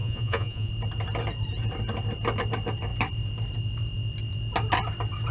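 Screwdriver working the screws on a CRT television's plastic back cover: scattered clicks and scrapes, the loudest about four and a half seconds in, over a steady low hum.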